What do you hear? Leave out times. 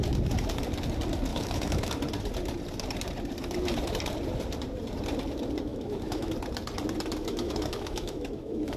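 A large flock of domestic pigeons cooing together in a dense, continuous chorus.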